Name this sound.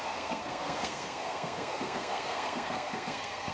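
train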